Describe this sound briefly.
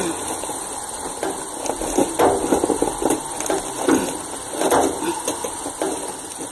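Scattered knocks and rattles from hands working at a tarp-covered live trap, about half a dozen irregularly spaced.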